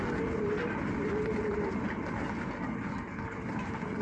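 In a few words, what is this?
wind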